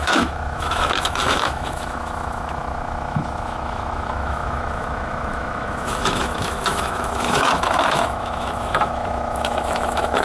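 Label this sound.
boat gear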